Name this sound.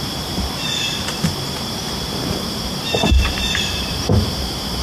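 bear cub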